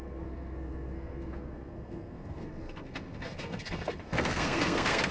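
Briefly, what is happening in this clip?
Steady engine and road noise from inside a moving vehicle's cab, with a held hum tone.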